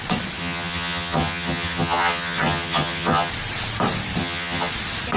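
A spatula stirring carrot halwa with chopped nuts in a nonstick pan, clicking and scraping against the pan at uneven intervals over a steady sizzle of the mixture frying in ghee.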